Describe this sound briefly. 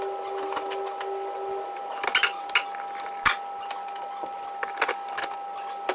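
Scattered plastic clicks, snaps and crackles as the wheel arch liner's push-in rivet clips are prised out and the liner is bent back.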